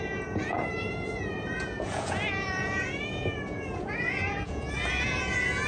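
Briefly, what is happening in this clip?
Several house cats meowing insistently for their breakfast, many overlapping calls rising and falling in pitch.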